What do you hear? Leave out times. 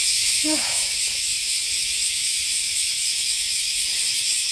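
Chorus of cicadas: a dense, steady, high-pitched drone.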